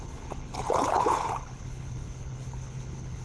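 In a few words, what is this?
water splash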